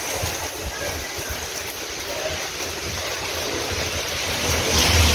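Outdoor ambience on a wet, windy day: a steady hiss with wind buffeting the microphone in low rumbles, strongest in a gust about four and a half seconds in.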